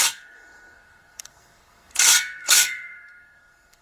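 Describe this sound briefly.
Metal wrought iron gate post knocked with the body of a cordless drill: three sharp metallic strikes in quick succession.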